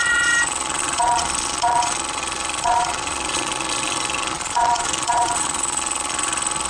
Sound effects > Vehicles
TOONVeh-CU Jalopy, Jerky, Sputters, Horns Nicholas Judy TDC
A jerky jalopy with sputters and horns.
Blue-brand, Blue-Snowball, horn, jalopy, jerky, sputter